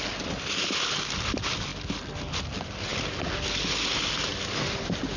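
Footsteps pushing through a leafy crop field, with leaves and stalks swishing and crunching against legs and boots in a few separate rushes and small crackles between them.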